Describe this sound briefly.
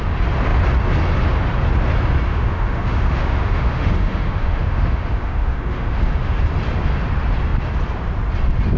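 Freight train of covered hopper cars rolling past: a steady rumble of steel wheels on rail, with occasional clacks.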